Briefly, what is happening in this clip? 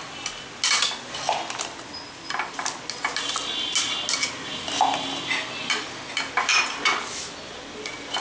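Metal table knife clinking and scraping against a glass jar and a glass dish in irregular sharp taps, as strawberry jelly is scooped out and spread.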